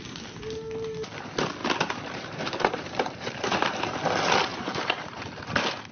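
Ice cubes poured out of plastic bags into plastic basins: a dense, irregular clatter of cubes knocking against each other and the basin, starting about a second in.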